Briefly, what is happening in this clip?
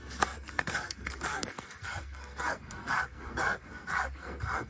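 Flour being ground by hand on a grinding stone.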